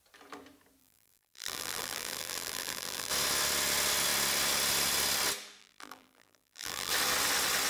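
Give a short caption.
Ryobi One+ HP brushless impact driver (PBLID01) hammering nuts tight, one after another.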